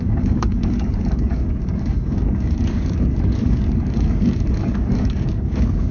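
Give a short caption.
Car driving over a rough dirt track, heard from inside the cabin: a steady low rumble of engine and tyres, with a few light knocks.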